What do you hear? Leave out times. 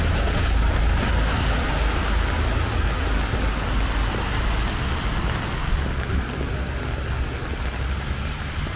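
Road traffic on a wet street.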